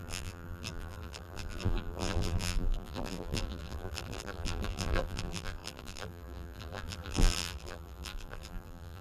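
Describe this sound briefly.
Suzuki Grand Vitara 4WD driving slowly along a rough, rutted dirt track, heard from inside the cabin.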